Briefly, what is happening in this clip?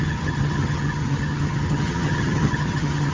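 Small vehicle's engine running with road noise, heard from inside its open-sided cab while riding through traffic.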